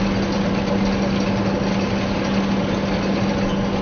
Saint-Sulpice-sur-Risle, France - Manufacture Bohin
Son d'une machine à la manufacture Bohin, Zoom H6, micros Neumann
5 March 2014